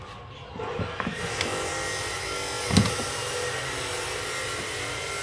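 Pliers and a plastic electrical socket being handled on a workbench: a few light clicks, then one sharp knock about three seconds in. A steady hiss starts about a second in and keeps going.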